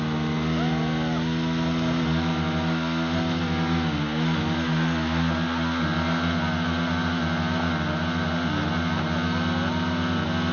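A Bajaj Pulsar 220 and a Yamaha R15, both single-cylinder motorcycles, held at high revs under full load as they pull against each other on a rope. Their rear tyres spin in loose dirt. The combined engine note is loud and steady, wavering slightly around the middle.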